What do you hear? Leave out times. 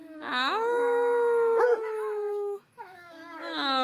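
A wolf-mix dog and a bluetick coonhound howling together.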